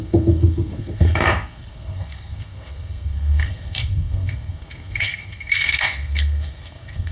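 Small clicks and handling noises from a Shimano Sahara spinning reel as its crank handle and side screw cap are taken off to move the handle to the other side, with two short rasping scrapes: one about a second in, and a longer one around four and a half to five and a half seconds in.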